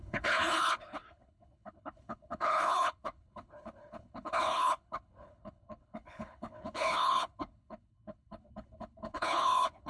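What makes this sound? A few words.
chicken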